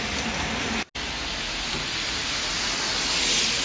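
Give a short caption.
Rain falling and cars passing on a wet road, their tyres hissing on the wet asphalt.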